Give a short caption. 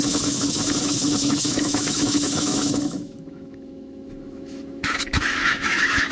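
Compressed air from an air-charged duct-cleaning dislodger hissing through ductwork in on-off blasts.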